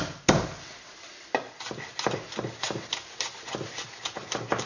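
Chef's knife on a wooden cutting board: two heavy thumps at the start as a garlic clove is crushed under the flat of the blade, then, from under one and a half seconds in, a run of quick knife strokes on the board slicing and mincing the garlic, coming faster toward the end.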